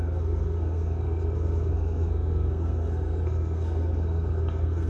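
Steady low-pitched hum of room background noise, unchanging throughout, with no speech.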